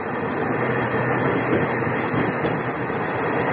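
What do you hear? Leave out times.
Passenger coaches of a departing express train rolling past close by, with steady wheel-on-rail noise. It grows louder with a low hum.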